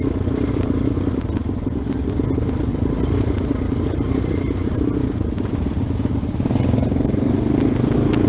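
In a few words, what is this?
dirt bike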